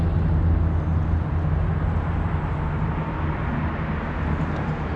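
Steady low wind rumble over the camera microphone while riding an electric scooter along concrete pavement.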